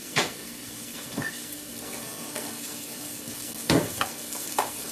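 Bone-in double-cut pork chops sizzling steadily as they sear in a hot cast-iron skillet, with a few sharp knocks, the loudest about four seconds in.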